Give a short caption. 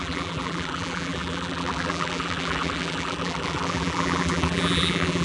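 Road traffic.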